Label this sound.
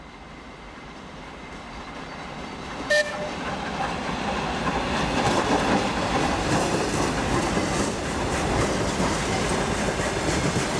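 freight train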